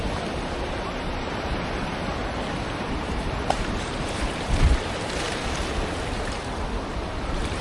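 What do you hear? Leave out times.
Ocean surf washing steadily.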